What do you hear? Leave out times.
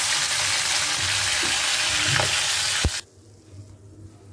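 Rui (rohu) fish steaks sizzling in hot oil in a karahi, a loud steady hiss, with a steel spoon now and then knocking and scraping the pan as the pieces are turned.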